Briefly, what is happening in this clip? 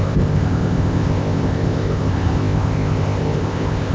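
Ocean surf breaking and washing up the beach.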